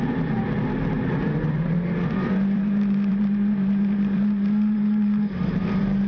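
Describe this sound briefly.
Mitsubishi Lancer rally car's turbocharged four-cylinder engine running hard at high revs, its note holding level, dropping and climbing again with gear changes and throttle lifts.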